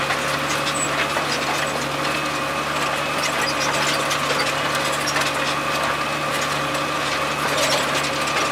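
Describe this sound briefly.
New Holland TM130 tractor's diesel engine working hard under the load of a Kverneland reversible plough, a steady drone with a whine.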